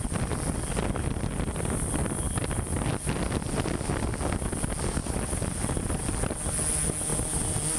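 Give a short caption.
Multirotor drone's propellers and motors running steadily, picked up by the drone's own camera microphone: a constant high whine over a rushing noise, with a low hum.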